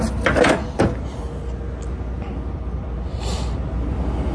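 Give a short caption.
Rear swing door of a dry-van semi-trailer being shut.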